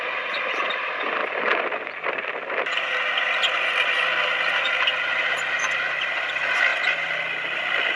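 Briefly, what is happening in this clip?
Komatsu bulldozer working: the diesel engine runs under load with a steady whine, and the tracks and blade clatter and scrape.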